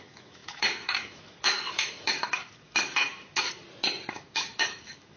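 Steel spoon clinking against a glass bowl as ginger-garlic paste and chopped green chillies are scraped out of it into a pan: a quick, irregular run of sharp clinks, a short pause, then one more near the end.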